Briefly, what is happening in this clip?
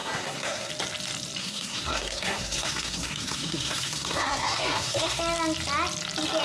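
Whole spices, green chillies and bay leaves sizzling in hot oil in an aluminium pan, stirred with a metal ladle that knocks and scrapes against the pan.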